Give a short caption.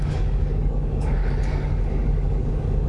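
Diesel engine of an International semi truck idling steadily, a low rumble heard from inside the cab.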